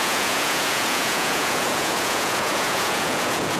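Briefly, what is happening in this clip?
Light aircraft's engine droning steadily with rushing air at the open jump door.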